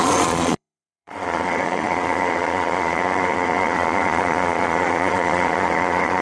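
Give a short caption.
Boat engine running steadily at cruising speed, with the rush of water from the hull and wake.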